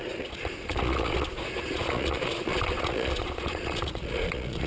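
Mountain bike rolling fast down a dirt trail, with irregular clicks, knocks and rattles from the tyres over stones and roots and the chain and frame clattering. Wind rumbles on the microphone from about a second in.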